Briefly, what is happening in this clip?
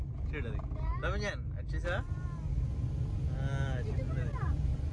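Steady low road and engine rumble inside the cabin of a moving Maruti Suzuki Celerio hatchback, with voices speaking briefly over it several times.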